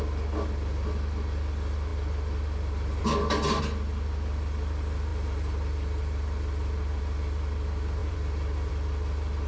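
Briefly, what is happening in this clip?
Aircraft pushback tug's engine running with a steady low drone.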